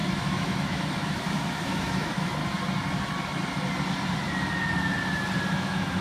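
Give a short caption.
Fire engine's diesel engine running steadily at the scene, with a faint siren slowly rising and falling in the distance.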